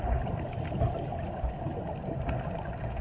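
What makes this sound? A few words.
underwater noise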